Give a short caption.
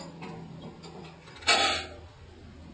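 Scattered metal clanks and knocks as bolts are fitted to a four-post lift's steel ramp.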